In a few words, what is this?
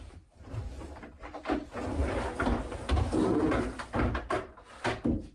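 vacuum cleaner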